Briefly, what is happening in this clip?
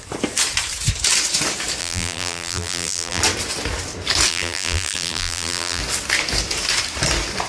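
Footsteps climbing a staircase: irregular dull thuds of footfalls, with sharp clicks and rustling from handling and carried gear.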